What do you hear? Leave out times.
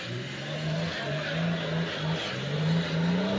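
V8-swapped Nissan Patrol Y60 engine revving under load in mud, its pitch climbing and falling again and again.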